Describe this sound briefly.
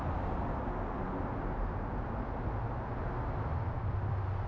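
Motor traffic passing on a busy city street: a steady rumble and tyre noise.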